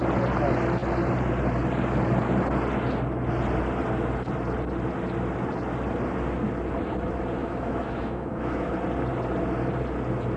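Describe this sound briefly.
Boat engine running steadily at one pitch.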